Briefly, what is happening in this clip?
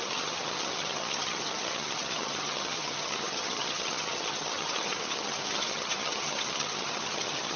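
Steady rain falling: an even hiss with faint scattered ticks of drops, unchanging throughout.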